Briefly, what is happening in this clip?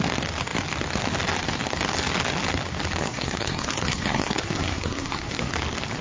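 Steady rain, with many separate drops striking close by.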